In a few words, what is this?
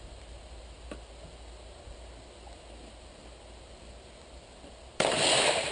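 rifle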